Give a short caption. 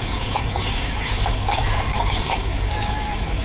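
A spoon stirring and scraping a spice masala of onion paste, garlic paste and chilli powder as it fries in oil in a small clay pot, with a steady sizzle under irregular light scrapes and taps.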